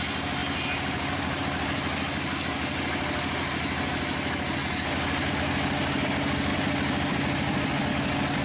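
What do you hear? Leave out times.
Vertical band sawmill running steadily, its band blade sawing lengthwise through a log over the constant hum of the mill's drive.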